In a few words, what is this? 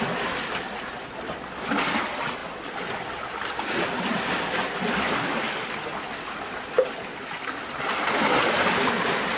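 ocean waves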